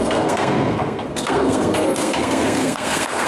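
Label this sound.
crowd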